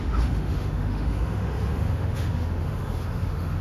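Steady low rumble of an engine or motor running, with faint rustling now and then.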